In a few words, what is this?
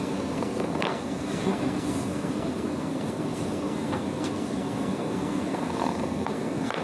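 spinal joint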